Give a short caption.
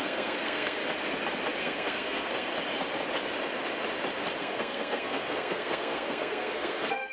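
Train running on track, a steady rumble with rail noise.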